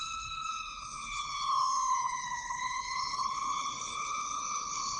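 Siren sounding a slow wail that starts abruptly: one held tone that sinks, rises again and begins to sink.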